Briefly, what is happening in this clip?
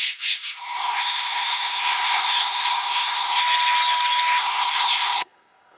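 Cordless drill driving screws into a plywood sled, pulsing in quick repeated spurts.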